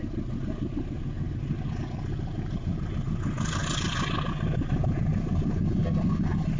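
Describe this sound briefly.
Low rumble of an approaching diesel-electric locomotive hauling a passenger train, growing steadily louder as it draws nearer.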